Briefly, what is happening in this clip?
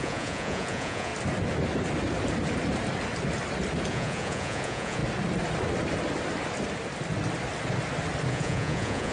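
Heavy rain pouring steadily.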